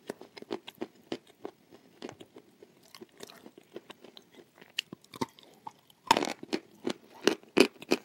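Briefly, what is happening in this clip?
A person chewing hard, crunchy pieces close to a clip-on microphone.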